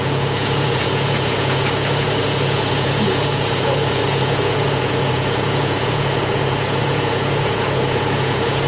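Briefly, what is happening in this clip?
Steady hum of machinery running throughout, with a regular low throb.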